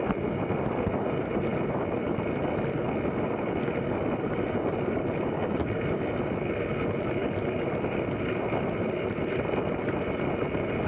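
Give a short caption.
Steady rush of wind and tyre noise picked up by a camera mounted on a fixed-gear track bike riding laps on a wooden velodrome track, with a few small knocks along the way.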